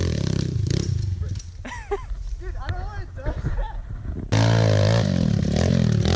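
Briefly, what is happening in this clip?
Small single-cylinder pit bike engines running close by, idling and blipping the throttle, loud.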